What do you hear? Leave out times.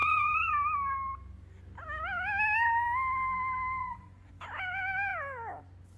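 Chihuahua howling: five high-pitched howls.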